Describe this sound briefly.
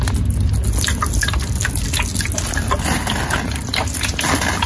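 Water pouring and spattering from a squeezed plastic bottle onto the soil and trunk of a potted bonsai.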